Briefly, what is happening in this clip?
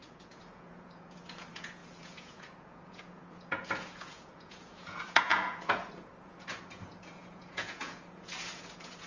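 Kitchen-counter handling noises: sharp knocks and clatter of wooden cutting boards and a knife being moved and set down.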